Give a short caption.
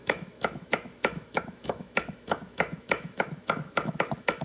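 Knife chopping garlic on a wooden cutting board.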